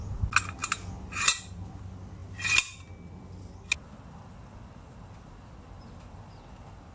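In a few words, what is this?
power tools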